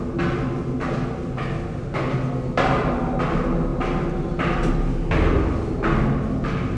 Bismarck & Microwave Towers
Bismarkturm, Microwave tower, overlook, viewing platform, hill, monument, telecommunications, DDR, Background Listening Post
13 July 2010, 13:09